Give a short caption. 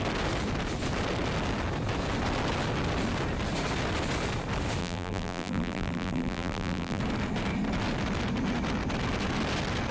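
Loud, steady wind buffeting the microphone at the open window of a moving vehicle, with the vehicle's low running rumble underneath.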